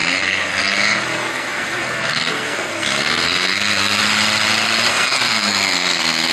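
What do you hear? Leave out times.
Fendt tractor's diesel engine working through deep mud.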